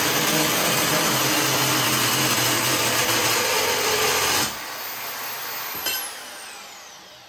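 Handheld power tool running loud and steady, switched off about four and a half seconds in and winding down with a falling whine; the sound cuts off just before the end.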